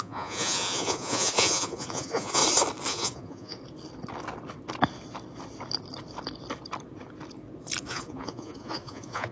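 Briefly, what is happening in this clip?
Close-up eating sounds of long pasta noodles in cream sauce.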